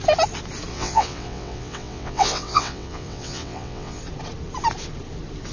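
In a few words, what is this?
dog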